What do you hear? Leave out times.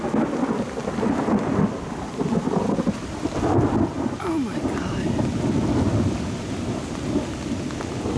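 Thunder rumbling in several rolling waves over steady rain.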